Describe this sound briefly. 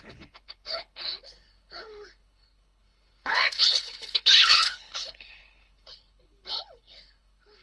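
A young child laughing.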